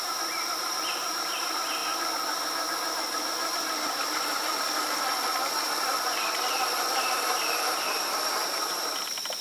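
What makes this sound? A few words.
RC car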